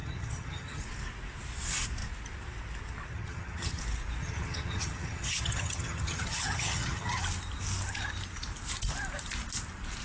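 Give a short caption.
Stones and soil being handled at the edge of a garden pond: scattered knocks and scrapes over a steady low rumble.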